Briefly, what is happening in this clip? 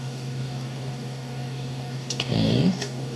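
Computer keyboard keystrokes, a few scattered clicks at a time over a steady low electrical hum.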